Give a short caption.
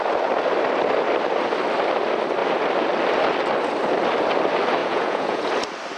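Wind and choppy surf rushing, with wind buffeting the microphone.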